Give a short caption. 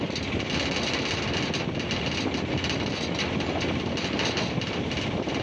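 Steady road noise from riding in a moving vehicle through traffic, with tyres, engine and wind blended into a continuous rush.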